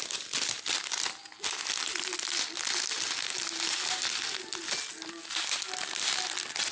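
Crinkling and rustling with many small irregular crackles, as material is handled close to the microphone, growing denser about one and a half seconds in.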